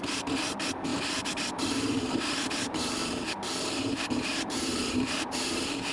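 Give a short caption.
Wood lathe running while a turning tool cuts a spinning wooden spindle: a continuous rough hiss of shavings peeling off over a steady low hum, broken by many very brief pauses in the cut.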